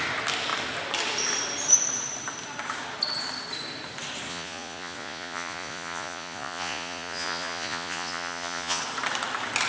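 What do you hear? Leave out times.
Table tennis balls clicking off tables and bats in rallies at several tables at once, a quick irregular patter of short, high pings in a large sports hall.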